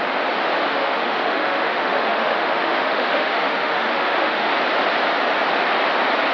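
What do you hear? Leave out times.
Ocean surf washing along a rocky shore, heard as a steady, even rush of water with no separate wave breaks standing out.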